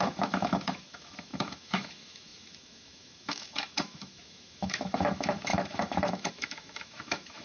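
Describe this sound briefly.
Hand screwdriver clicking and scraping in small screws as the screws holding the radio modules to the access point's circuit board are undone, in irregular ticks with a few denser bursts.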